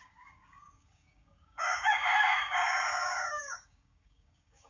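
A rooster crowing once, loud, for about two seconds, starting a little under two seconds in and dropping away at the end.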